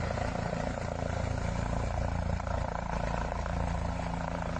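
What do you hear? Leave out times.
A helicopter's rotor and engine running in flight.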